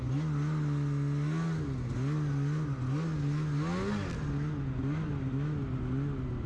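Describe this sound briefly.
Snowmobile engine running under way.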